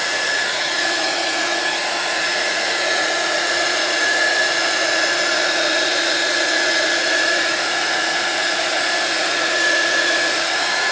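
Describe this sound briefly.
Small 300 W hot air gun running steadily, its fan blowing with an even rushing hiss and a steady high whine.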